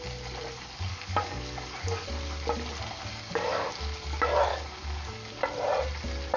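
Thick, caramelized mango-habanero sauce being poured out of a metal pan into a glass baking dish: wet plops and glugs as the sauce slides out, with about six sharp clicks of the pan or utensil against the dish.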